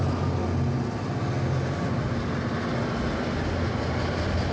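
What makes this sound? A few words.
freight train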